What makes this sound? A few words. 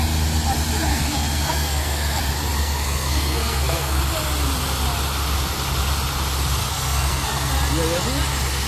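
fountain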